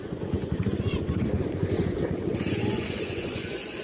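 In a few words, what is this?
bicycle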